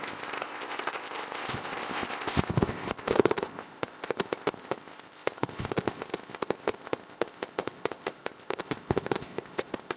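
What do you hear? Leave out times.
Aerial fireworks going off: a dense crackling of many small reports, with dull thumps of shells bursting now and then.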